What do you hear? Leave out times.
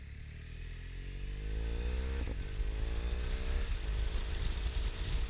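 BMW R1200R boxer-twin engine through an Akrapovic titanium exhaust.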